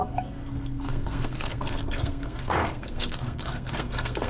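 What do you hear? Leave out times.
Wire whisk beating a thick jalebi batter of flour and yogurt in a glass bowl.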